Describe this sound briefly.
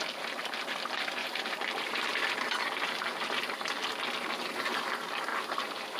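A pan of chicken and vegetables in chili-paste sauce sizzling and bubbling on the heat, with a wooden spatula stirring through it, making small clicks and scrapes throughout.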